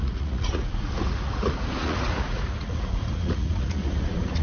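Wind buffeting the microphone with a steady low rumble, over the hiss of waves washing on a rocky shore that swells about halfway through. A few faint light clicks.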